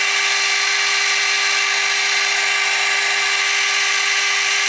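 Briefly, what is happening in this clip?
Metal lathe running with a steady whine while boring out a small metal burner cup to size.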